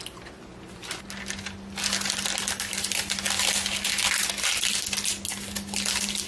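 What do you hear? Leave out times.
Baking paper crinkling and rustling as squares of it are folded and twisted around pieces of homemade chocolate toffee, in irregular bursts with a few brief pauses.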